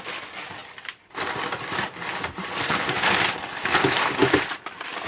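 Crumpled kraft packing paper crinkling and rustling as it is grabbed and pulled out of a cardboard box by hand, in irregular bursts with a short pause about a second in.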